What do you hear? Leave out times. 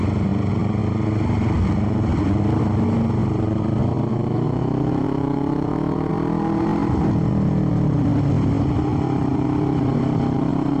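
Motorcycle engine heard from the rider's seat, pulling away and cruising through traffic, its pitch rising and falling with the throttle.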